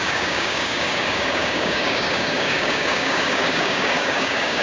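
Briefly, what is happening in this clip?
Freight cars of a BNSF mixed freight train rolling past close by: a loud, steady rumble of steel wheels on rail with clicking as the wheels cross rail joints.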